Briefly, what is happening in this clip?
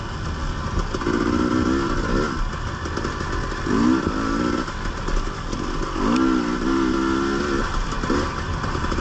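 Dirt bike engine being ridden hard off-road.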